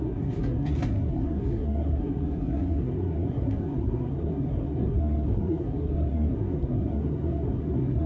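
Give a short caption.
Locomotive cab interior while running light along the track: a steady rumble with a constant hum, broken a few times by brief sharp clicks.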